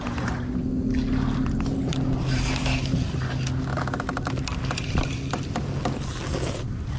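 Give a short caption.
Old Town Salty PDL 120 pedal-drive kayak under way: a steady low whir from the pedal drive, with scattered clicks and knocks.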